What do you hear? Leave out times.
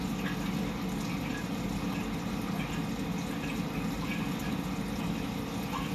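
Steady running water from fish-tank filtration, with faint scattered drip-like ticks.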